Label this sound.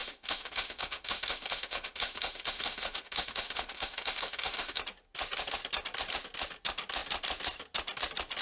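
typewriter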